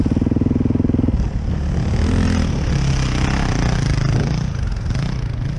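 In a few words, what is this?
motorcycle engine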